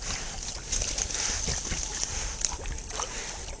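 Water sloshing and small splashes against the hull of a small canoe, with scattered light knocks.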